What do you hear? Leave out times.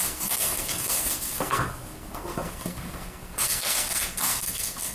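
A cardboard trading-card box being opened by hand and a clear plastic pack wrapper torn and crinkled.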